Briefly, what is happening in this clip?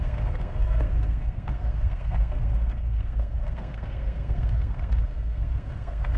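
Mountain bike rolling fast over a sandy forest trail, with heavy wind rumble on the microphone and scattered clicks and knocks from the tyres and frame.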